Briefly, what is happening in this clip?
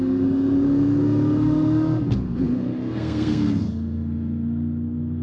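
1965 Shelby GT350's 289 V8 running and accelerating through the gears.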